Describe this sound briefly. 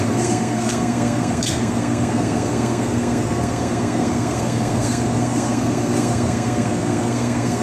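Steady mechanical hum of kitchen machinery, with a few faint clicks of a knife against a cutting board as a flounder is filleted.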